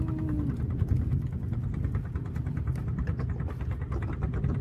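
Small boat engine running steadily at idle, with a fast, even beat.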